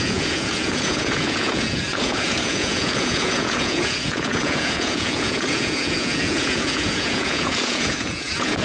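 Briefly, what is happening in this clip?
Mountain bike riding down a rough trail: a steady rumble and rattle of tyres and bike over rocks and roots, with a few brief lulls.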